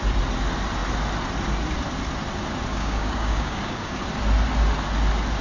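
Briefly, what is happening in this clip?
Heavy truck hauling an oversized aircraft fuselage section, running slowly with a steady low diesel rumble and road noise, growing a little louder as it approaches.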